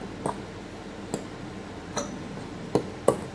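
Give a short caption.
Metal fork clinking against a glass mixing bowl as mashed potato is stirred and mashed.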